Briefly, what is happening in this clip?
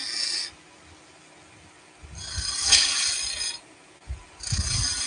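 Turning chisel cutting a small bead into a pale wood blank spinning on a lathe.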